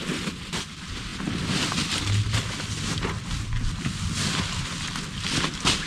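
Someone pushing through dry leaf litter and brush on foot: irregular rustling with small twig crackles.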